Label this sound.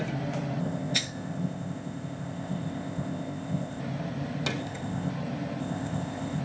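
ladle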